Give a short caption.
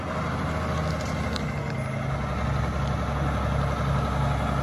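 Fire engine coming slowly closer, its engine rumble growing louder.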